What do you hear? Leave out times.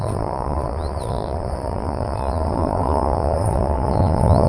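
Distant jet roar from the Blue Angels' formation of F/A-18 Hornets, building steadily louder as the jets approach, with birds chirping.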